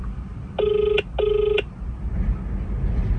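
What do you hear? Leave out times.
Australian telephone ringback tone playing through a phone's loudspeaker: a low pitched double ring, the number ringing and not yet answered.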